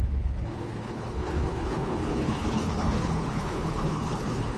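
City road traffic, with a minibus driving past close by: steady engine and tyre noise. For about the first half-second, the low rumble of riding inside a city bus, cut off abruptly.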